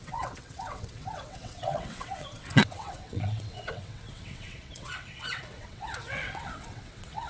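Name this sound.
chicken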